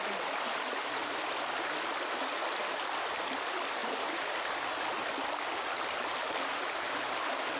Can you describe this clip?
Soundscapes > Nature
Flowing river stream. Recorded on the Isle of Man, Glen Maye . Recorded with Rode NTG5, Tascam DR40.